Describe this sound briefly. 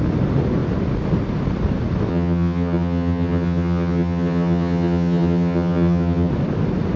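Steady wind rush on the microphone over the low drone of a Honda CBR650R's inline-four engine while cruising on the motorcycle.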